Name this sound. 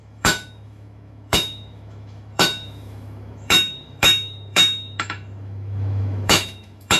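hammer on anvil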